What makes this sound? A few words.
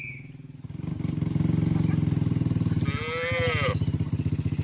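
cattle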